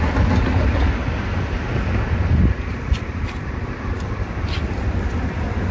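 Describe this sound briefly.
Low, steady rumble of a VIA Rail P42DC diesel passenger locomotive and its train near a level crossing.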